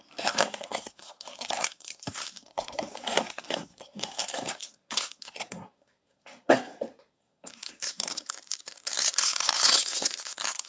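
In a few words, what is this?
plastic wrap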